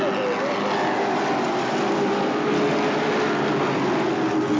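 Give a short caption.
A field of NASCAR race trucks running at racing speed together around a short oval, a steady, dense, continuous engine noise with no break.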